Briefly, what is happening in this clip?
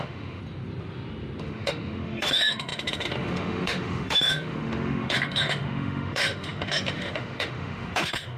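Hammer tapping on metal.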